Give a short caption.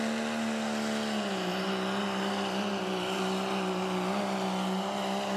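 Turbocharged diesel pickup engine under full load pulling a sled.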